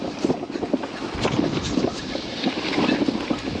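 Titanium adventure bike rolling fast down a rough gravel track: tyres crunching over loose stones, with many small clicks and knocks from the gravel and the loaded bike.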